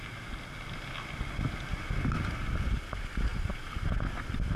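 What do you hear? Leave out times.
Toyota Tacoma pickup crawling past on a rocky dirt trail: its engine running low under tyres crunching over gravel and stones, with a few sharp clicks of stones.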